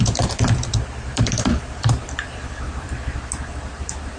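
Typing on a computer keyboard: a quick run of keystrokes over the first two seconds, then a couple of faint clicks near the end.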